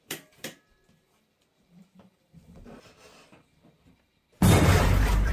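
Two sharp clicks about half a second in. Then, after a bath tap is turned, water suddenly gushes loudly from the tap into the bathtub about four and a half seconds in.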